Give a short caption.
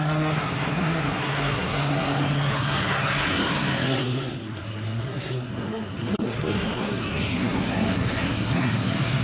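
A pack of four-cylinder enduro race cars running hard around a dirt oval. Several engine notes overlap and rise and fall in pitch as the cars accelerate and pass.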